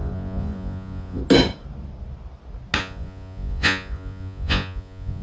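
Glass mixing bowl knocked and tapped as thick cake batter is scraped out of it into a loaf pan: five sharp clinks about a second apart, the first the loudest.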